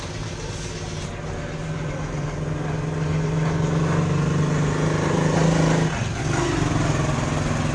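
Battery-powered toy train locomotive running on plastic track: its small electric motor and gears hum steadily, louder through the middle and dipping briefly about six seconds in.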